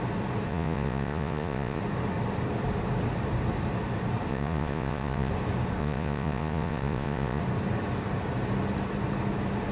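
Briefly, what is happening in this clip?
A car driving at steady speed, heard from inside the cabin: a low engine hum under steady road and tyre noise.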